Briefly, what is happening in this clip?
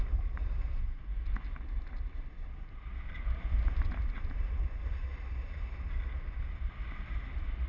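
Wind buffeting the microphone while riding a snowboard downhill at speed, with the board hissing and scraping over the snow.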